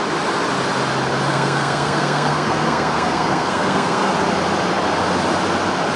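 Steady rumble of road traffic mixed with an approaching freight train: a DB Class 185 electric locomotive hauling tank wagons. A faint low hum comes and goes.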